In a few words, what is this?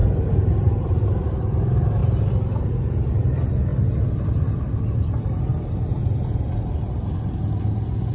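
rumble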